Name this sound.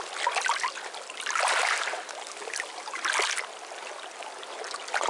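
waves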